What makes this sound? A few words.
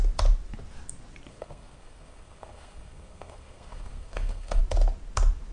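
computer keyboard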